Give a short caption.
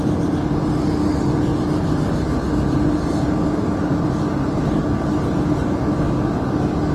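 Steady room hum and hiss with a constant low tone, with a few faint marker strokes squeaking on a whiteboard.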